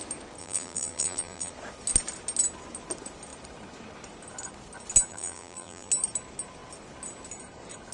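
A tracking dog and its handler moving through dry brush: footsteps and the crackle and rustle of twigs and leaves, with light metallic jingles mixed in. Two sharper snaps stand out, about two and five seconds in.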